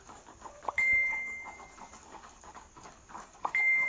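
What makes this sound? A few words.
bell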